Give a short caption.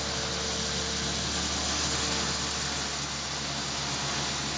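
Electric grain grinding mill running steadily: a low motor hum under a continuous hissing rush of the mill.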